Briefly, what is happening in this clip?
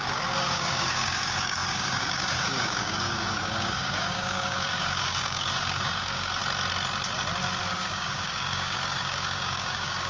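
Fiat 640 tractors' diesel engines running steadily under load while pulling cultivators through dry soil.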